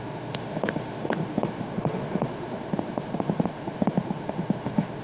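A stylus tip tapping and clicking on a tablet's glass screen while numbers are handwritten: about a dozen short, sharp clicks at uneven spacing.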